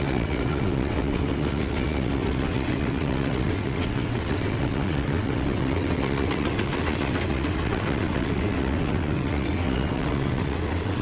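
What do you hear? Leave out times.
Double-stack container freight train's well cars rolling past close by: a steady heavy rumble of wheels and cars with occasional wheel clicks on the rails.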